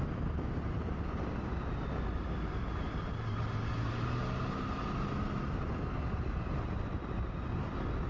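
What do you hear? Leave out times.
Triumph Tiger 1050's three-cylinder engine running under way, its note rising and falling a little as it rides through bends, under a steady rush of road and wind noise.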